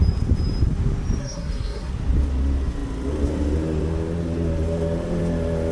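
Roadside traffic on a busy street: a continuous rumble of passing cars, motorcycles and tricycles. From about halfway through, one vehicle's engine hum grows louder and holds steady as it passes close by.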